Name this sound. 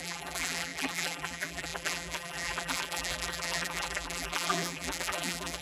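plastic packet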